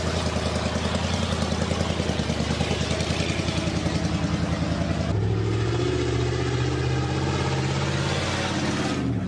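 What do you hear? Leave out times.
Engine of a 1977 GMC 400 truck running as the truck drives, heard from inside the cab, its note changing in steps several times as it speeds up and slows.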